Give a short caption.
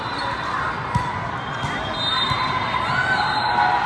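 A volleyball rally: sharp smacks of the ball being struck, over the din of a large, busy hall.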